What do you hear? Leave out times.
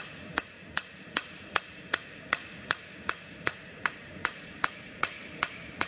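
Hand hammer striking a red-hot steel knife blank on a steel anvil, forging the blade edge.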